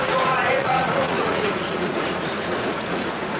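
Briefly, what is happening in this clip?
Ride noise inside a vintage electric trolley car in motion: a steady running rumble with indistinct voices of other riders.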